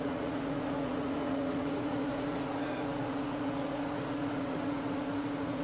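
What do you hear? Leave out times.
Rolls-Royce Boat Tail standing still and running, giving a steady, even hum with one constant tone.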